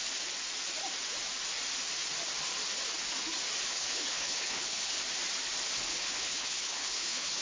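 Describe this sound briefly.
Small waterfall pouring into a river pool: a steady, even rush of falling water.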